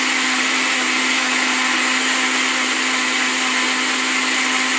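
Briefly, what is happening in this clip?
Countertop blender running loud and steady, blending baby carrots, almond milk and soy ice cream into a shake.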